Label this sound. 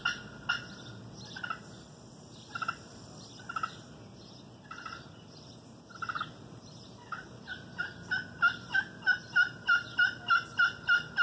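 turkey call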